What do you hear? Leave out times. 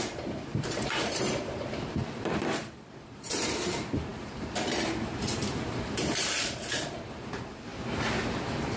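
Ceramic bowls and plates clinking and clattering as they are stacked and set into a metal wire dish rack, with metal ladles and utensils knocking against them.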